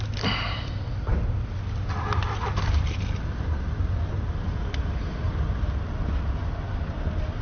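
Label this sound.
plastic wrapper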